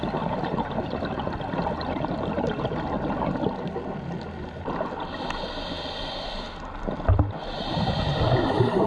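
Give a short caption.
A scuba diver breathing through a regulator, heard underwater: a few sharp hissing inhalations and long gurgling rushes of exhaled bubbles.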